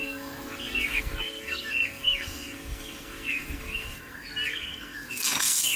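Small birds chirping over and over, a quick falling chirp several times a second. Near the end a brief, loud hiss of water spraying from a garden sprinkler.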